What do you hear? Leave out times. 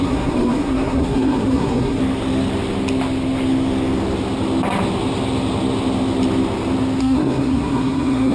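Steady machine hum in the background, with a few sharp clinks of hand tools and sockets handled on a workbench.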